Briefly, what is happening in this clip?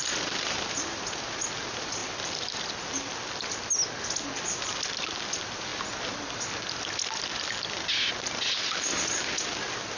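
A flock of small birds calling with many short, high chirps while they bathe, with water splashing and wings fluttering in a stone birdbath.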